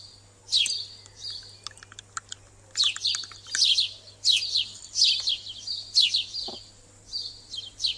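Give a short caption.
Small bird chirping in quick, repeated short chirps, each one falling in pitch, with a few brief pauses, over a steady low hum.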